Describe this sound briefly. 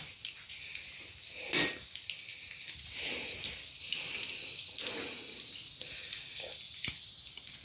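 A steady, high insect chorus from the vegetation at the cave mouth, with soft scuffs of footsteps on loose rock.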